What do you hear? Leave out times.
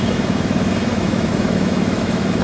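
Vehicle horns on a nearby road tooting in short blasts, about five in all.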